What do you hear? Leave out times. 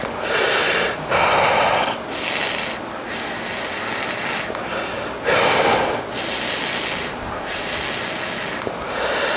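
A person vaping mouth-to-lung on a YachtVape Pandora DOTRBA boro tank in a dotMod dotAIO.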